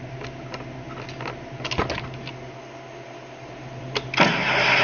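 A few sharp clicks from a 3D-printed prop M72 LAW launcher's safety and trigger, then, a little over four seconds in, a sudden loud rushing whoosh as the launcher fires.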